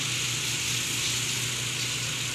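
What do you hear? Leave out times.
Farm tractor engine running at a steady speed, powering a tank sprayer, with a steady hiss over the low hum.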